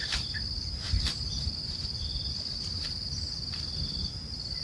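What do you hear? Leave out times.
Insect buzzing steadily at one high pitch, with sharp clicks scattered through it.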